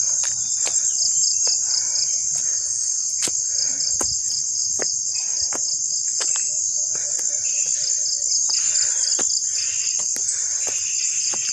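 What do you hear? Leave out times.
Steady, high-pitched chorus of forest insects, with a rapid pulsing trill under the continuous buzz. Footsteps crunch and click on a stony dirt path over it.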